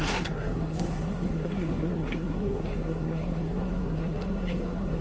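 Steady low hum of a parked car running, heard inside the cabin, with a few faint soft clicks of fries being chewed.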